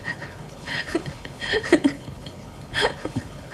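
A man laughing quietly to himself in a few short, breathy chuckles.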